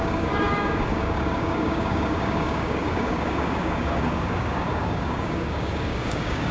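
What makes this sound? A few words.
traffic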